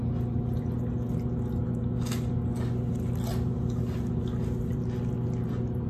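Meat juices poured in a thin stream from a glass measuring cup onto pulled pork in a foil pan, dripping softly onto the meat with a few faint ticks. A steady low hum runs underneath.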